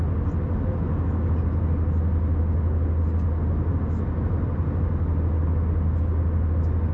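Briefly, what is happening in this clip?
Steady cabin drone of an Airbus A319 airliner: a constant low hum of engine and airflow noise heard inside the cabin from a window seat.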